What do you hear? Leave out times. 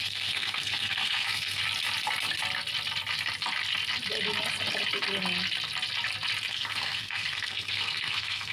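Cubes of tofu deep-frying in hot oil, a steady sizzle, with scattered clicks and scrapes of a utensil in the pan as the half-fried tofu is lifted out.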